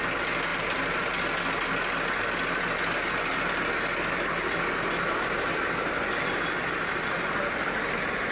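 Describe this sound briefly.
Tractor engine running steadily, driving a tractor-mounted sprayer's pump through the PTO shaft and V-belts.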